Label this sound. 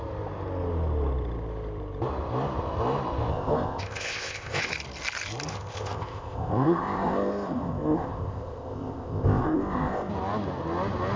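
snowmobile engine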